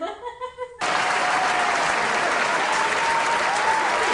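A large crowd applauding, cutting in abruptly about a second in, with a thin wavering tone running over the clapping.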